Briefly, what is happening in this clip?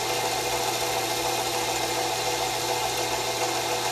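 Drill press running steadily, spinning a homemade suede-covered wooden burnishing wheel while the edge of a leather belt is held against it to burnish in the wax.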